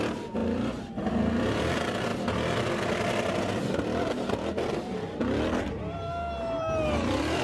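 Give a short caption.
Car engines of a Chevrolet Silverado pickup and a Chrysler 300 sedan revving hard during burnouts and donuts, the revs rising and falling over and over, with tyre noise on wet pavement.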